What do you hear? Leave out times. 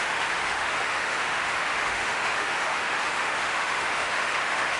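Concert audience applauding.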